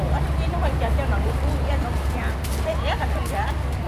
花瓶岩, Hsiao Liouciou Island - In the small coastal
In the small coastal, Sound of the waves, Tourists, Cruise whistle
Zoom H2n MS +XY
1 November 2014, 09:39